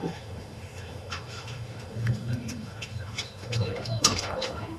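Light, scattered clicks and taps of small plastic phone parts being handled with the fingers, with a louder knock a little after four seconds.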